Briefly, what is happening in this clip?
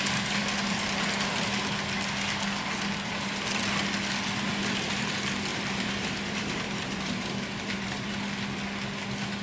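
N-scale model train running along the layout track.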